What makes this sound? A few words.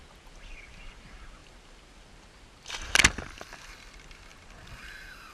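water lapping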